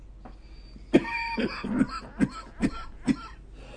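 A man's coughing fit: about six short coughs in quick succession, starting about a second in.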